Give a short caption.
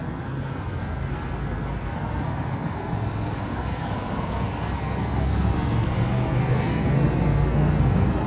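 Downtown street traffic.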